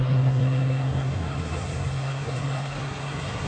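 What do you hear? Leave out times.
Creek water rushing over a riffle, with a steady low hum underneath that slowly fades.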